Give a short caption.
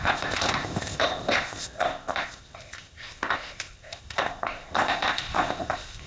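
Yorkshire terrier chewing a plastic bottle: irregular crinkling and crackling of the plastic, coming in short runs.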